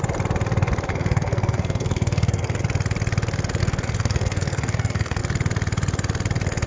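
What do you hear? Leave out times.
The motor of a long wooden river boat running steadily under way, a constant drone mixed with water and wind noise.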